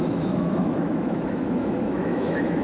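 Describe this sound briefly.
SEPTA Kawasaki light-rail trolley cars running through an underground station: a steady, loud rumble of wheels on rail with a low motor hum.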